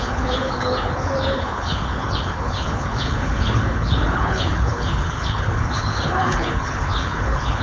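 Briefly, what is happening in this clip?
Outdoor bird sound.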